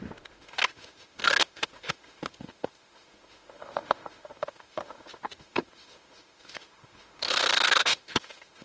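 Handling of a small metal motor-controller box on the build board, with scattered clicks, knocks and short scrapes. About seven and a half seconds in, a cordless drill driver runs for under a second, driving a screw to fasten the box down.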